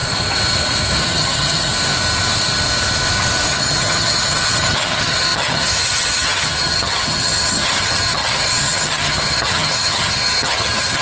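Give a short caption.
Bel-Del's 2-8-2 Mikado steam locomotive No. 142 and its passenger cars rolling past.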